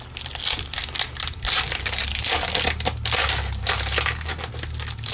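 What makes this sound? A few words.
card packs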